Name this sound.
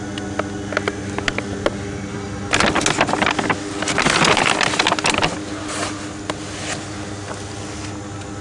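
plastic bag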